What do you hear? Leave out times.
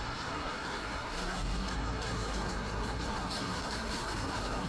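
City street traffic: cars passing with a steady hum.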